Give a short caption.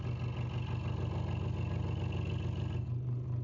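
A few light knocks.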